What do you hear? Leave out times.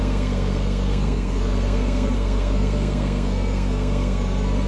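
JCB backhoe loader's diesel engine running steadily while the backhoe arm breaks down a mud-brick wall.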